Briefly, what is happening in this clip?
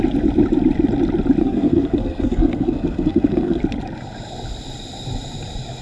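Scuba diver breathing through a regulator underwater.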